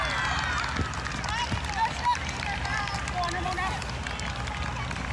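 Players' voices calling and shouting across an outdoor soccer field in short, scattered calls, over a steady low background hum. A couple of dull knocks come about a half and one and a half seconds in.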